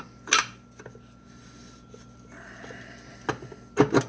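Small metal clicks and knocks from a manual transmission's shifter parts being worked by hand while the detent ball and spring are fitted into the housing: one sharp click about half a second in and a louder double knock near the end.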